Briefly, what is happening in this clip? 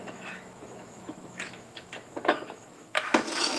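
Irregular metallic clicks, clinks and knocks of a hand wrench and steel luggage-rack parts being handled and bolted up.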